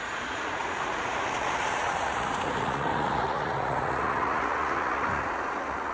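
Wind buffeting the microphone, with the distant rumble of an InterCity train that has just passed and is pulling away. It is a steady noise without clear tones that swells a little in the middle and eases near the end.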